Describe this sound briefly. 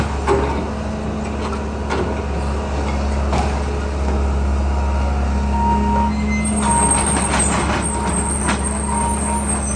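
Tracked hydraulic excavator demolishing a building: its diesel engine running steadily under load while the bucket tears at the walls and debris crashes and clatters down.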